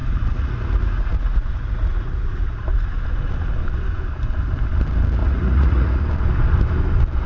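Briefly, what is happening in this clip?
BMW R1200GS Adventure's air/oil-cooled boxer-twin engine running on the move, its pitch rising and falling repeatedly as it is revved up and eased off.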